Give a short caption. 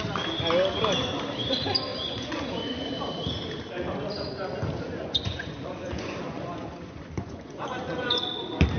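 Indoor volleyball play in a reverberant sports hall.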